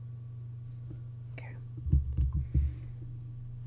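A steady low electrical hum, a softly breathed 'okay', and a quick cluster of several dull low thumps about halfway through.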